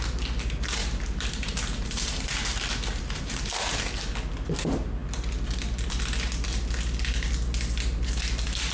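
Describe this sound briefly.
Foil wrappers of Panini Score football card packs crinkling and being ripped open by hand.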